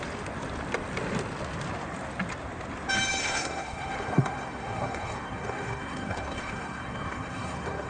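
A horn sounds once, about three seconds in: one steady note that dies away within about two seconds, over steady outdoor background noise.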